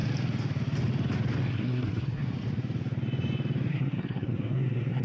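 Small motorcycle engine running steadily at low road speed, its rapid even firing pulses close by.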